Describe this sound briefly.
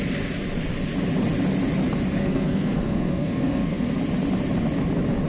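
Street traffic heard from a moving bicycle.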